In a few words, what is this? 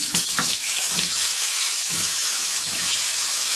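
frying food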